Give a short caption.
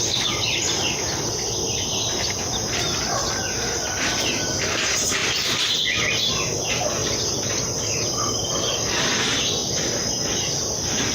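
Several birds chirping and calling at intervals over a steady, high-pitched drone of insects.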